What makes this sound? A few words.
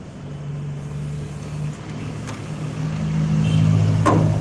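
car engine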